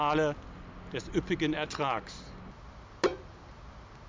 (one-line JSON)
{"title": "Echos unter der Weltkuppel 04 Merkur Hermes", "date": "2009-11-01 14:12:00", "latitude": "53.56", "longitude": "9.99", "altitude": "12", "timezone": "Europe/Berlin"}